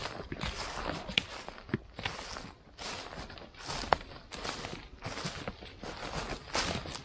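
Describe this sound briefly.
Irregular crackling and rustling of moss, twigs and dry leaves on the forest floor as hands pull up a mushroom and part the low plants.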